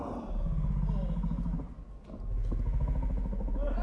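A man's voice, indistinct, through an outdoor press-conference lectern microphone, over a heavy, steady low rumble. The voice drops out briefly about halfway through.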